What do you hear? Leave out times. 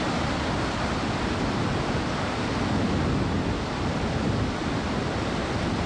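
Whitewater river rapids rushing and churning over rocks: a steady, loud rush of water with no break.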